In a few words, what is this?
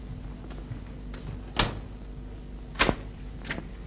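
clicks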